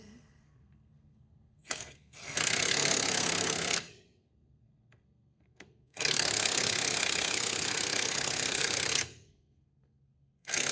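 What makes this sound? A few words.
impact wrench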